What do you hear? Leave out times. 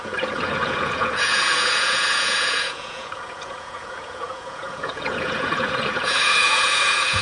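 Scuba breathing through a regulator, heard underwater.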